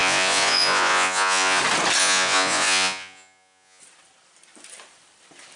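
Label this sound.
garage door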